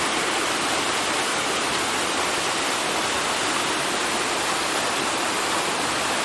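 Small waterfall pouring over rock into a pool: a steady, unbroken noise of falling and splashing water.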